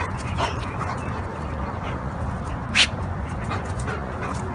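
A King Shepherd and another shepherd dog playing at close range, with low, steady scuffling noise and one short, sharp sound about three seconds in.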